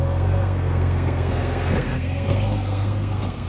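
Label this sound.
backhoe loader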